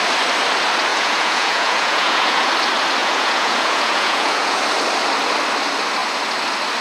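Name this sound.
ambient noise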